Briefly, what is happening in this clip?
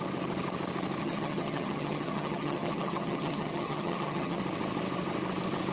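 Scratch-built model four-cylinder vacuum (flame-licker) engine with alcohol burners, running steadily with a fast, even mechanical ticking.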